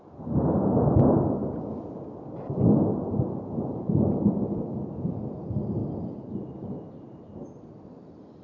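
A low, muffled rumbling noise that swells and fades in several waves, with a sharp crack about a second in.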